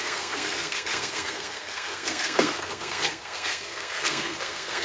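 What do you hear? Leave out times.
Latex twisting balloons being twisted, knotted and handled by hand: an irregular run of short rubbing and squeaking sounds as scrap balloons are worked onto a balloon crown.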